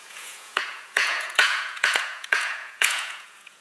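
A wooden baton striking the spine of a knife to split a short stick, six sharp knocks about half a second apart.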